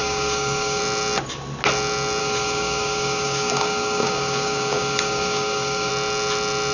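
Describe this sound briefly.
A 1952 RCA 17T151 television putting out a steady electrical hum through its speaker that the volume control does not change, after its filter capacitors were re-stuffed.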